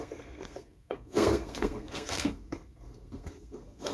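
Cardboard-and-clear-plastic toy box handled and picked at by fingers trying to open it: a few short crinkling, scraping bursts, the loudest about one and a half seconds in.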